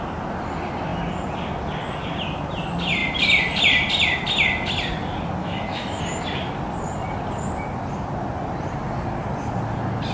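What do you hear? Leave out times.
Outdoor ambience with birds chirping.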